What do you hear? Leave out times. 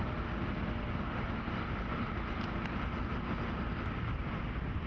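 Loud, steady outdoor rumble and hiss of wind buffeting the microphone, over the noise of city traffic.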